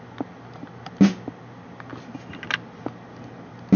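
Single recorded snare drum hits played back, each a short sharp crack, one a little over a second in and another near the end, with a few soft computer clicks between.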